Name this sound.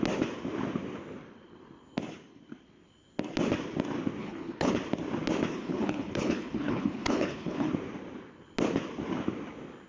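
firework cake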